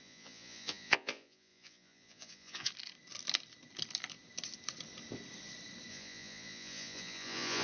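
Cloth rustling and handling noise close to the microphone as a lab-coat sleeve brushes past it. Scattered small clicks run through it, with one sharp click about a second in.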